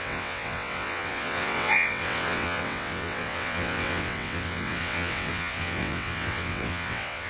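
Heavy rain and strong wind of a thunderstorm, a steady rushing noise heard from under a corrugated metal roof, with one brief sharp sound about two seconds in.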